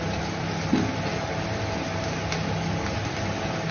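Chicken pieces sizzling in their own released juices in a steel pan on a gas burner: a steady hiss over a low hum, with a light knock about a second in.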